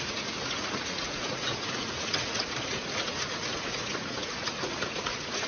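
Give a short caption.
Rain and small hail falling steadily: a dense, continuous patter of small impacts, with a few sharper ticks standing out.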